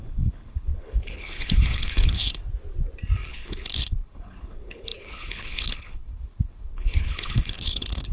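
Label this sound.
fishing reel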